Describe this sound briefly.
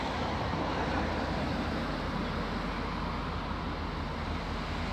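Heavy diesel engines of an excavator and trucks running steadily, their low tones shifting as they work.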